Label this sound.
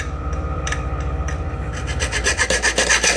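metal file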